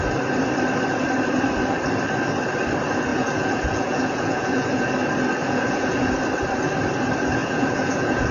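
Steady background hiss with a faint steady hum: room tone and microphone noise, unchanging throughout.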